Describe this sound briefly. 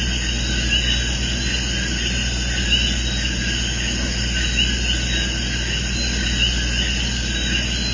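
Chorus of coquí frogs calling, a steady dense run of short repeated chirps, over a low steady hum.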